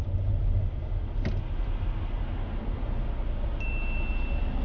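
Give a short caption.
Car cabin noise while driving: engine and road rumble.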